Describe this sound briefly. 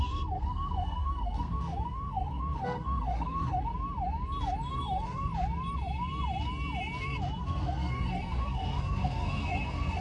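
Ambulance siren on a fast yelp, a rising-and-falling wail repeating over and over without a break. It is heard from inside the moving vehicle over a low engine and road rumble.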